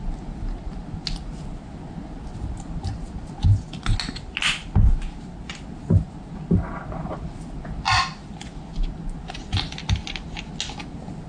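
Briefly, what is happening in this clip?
Irregular sharp clicks and taps from handling a small plastic eyeshadow compact, glitter and little containers over glass baking dishes.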